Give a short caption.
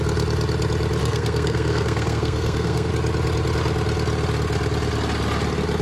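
Lawn tractor engines running hard as the off-road mower climbs a muddy slope.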